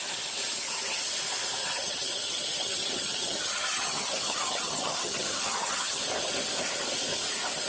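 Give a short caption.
Plasma cutter torch on a Langmuir Crossfire CNC table cutting 18-gauge sheet metal at 70 inches per minute.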